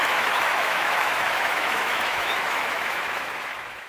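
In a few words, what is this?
audience applause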